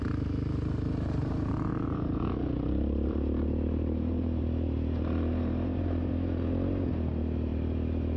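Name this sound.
ATV engine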